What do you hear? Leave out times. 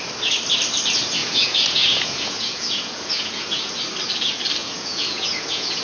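Light-vented bulbuls calling: a busy, continuous stream of short, sharp chirps from several birds, over a steady high hiss.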